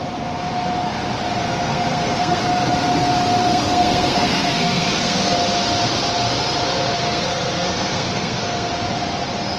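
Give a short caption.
PKP Intercity Siemens ES64U4 (class EU44 Husarz) electric locomotive and its passenger coaches passing along a platform.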